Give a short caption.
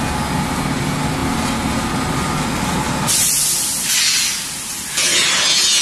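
Bar peeling and straightening production line running with a steady machine hum and a steady whine.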